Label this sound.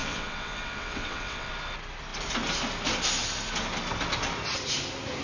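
garbage truck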